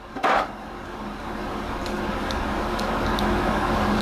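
A short hiss about half a second in, then a steady machine hum with a low drone that slowly grows louder, with a few faint clicks.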